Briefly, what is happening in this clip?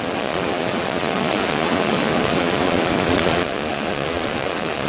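Steady wash of sea surf against a rocky shore, with some wind on the microphone.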